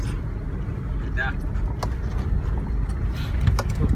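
Car cabin noise while driving slowly on a rough gravel and rock track: a steady low rumble of engine and tyres on loose stones, with a few sharp knocks and rattles in the second half.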